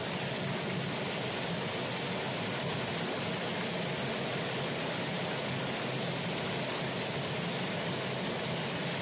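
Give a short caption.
Water gushing from the open end of a PVC pipe and splashing onto the ground below, a steady, unbroken rush.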